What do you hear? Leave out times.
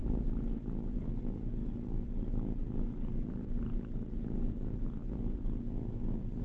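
A kitten purring, a faint steady low rumble, with light scuffling of small paws on a fluffy blanket.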